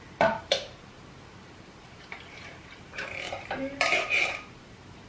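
A metal spoon clicks twice against a can of condensed milk, then scrapes the thick milk out of the can into a blender jar.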